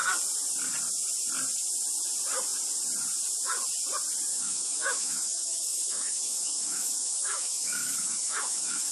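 Short, scattered animal calls, with sharper ones about half a second in and about five seconds in, over a steady high hiss.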